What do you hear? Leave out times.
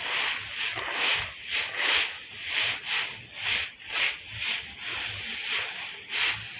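Hands scooping and turning a heap of freshly treated seed on a plastic sheet, mixing the treatment through it.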